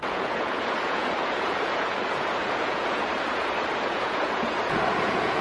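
Creek water rushing over rocks in a shallow rapid: a steady rushing noise that cuts in abruptly about a third of half a second in.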